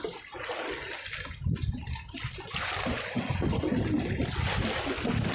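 Sea water lapping and splashing against the hull of a small wooden fishing boat, uneven, with soft low knocks.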